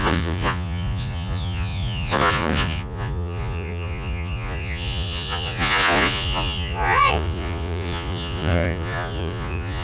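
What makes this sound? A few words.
branches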